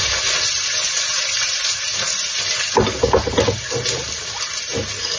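Sliced onions frying in oil in a cooking pot with a steady sizzle as lentils are added. A few short clatters come about three seconds in and once more near the end.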